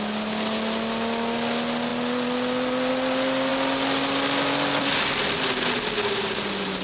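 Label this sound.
car engine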